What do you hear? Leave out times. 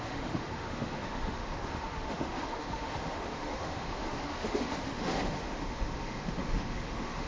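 Passenger train running at speed, heard from on board: a steady rumble of wheels on the track with occasional sharp clicks from rail joints.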